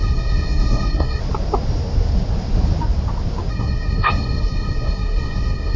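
American Bresse chickens clucking in faint short calls, with one much louder brief call about four seconds in.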